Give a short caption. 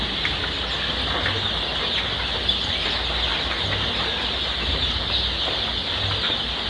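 Kienyeji chickens, a flock cheeping in a dense, continuous high chorus.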